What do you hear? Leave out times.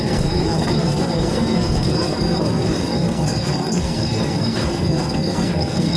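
Stone pestle grinding dry seeds and salt in a stone mortar: a few light knocks.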